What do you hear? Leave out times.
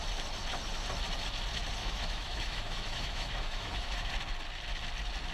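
Steady road noise from a car driving down a mountain road: tyre and wind rush over a low engine hum, with no letup.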